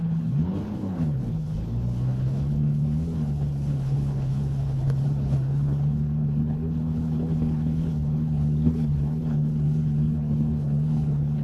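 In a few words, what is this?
car engine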